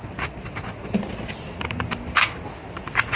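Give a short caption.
Small magnetic balls clicking sharply and irregularly as rows of them are snapped together and pulled apart.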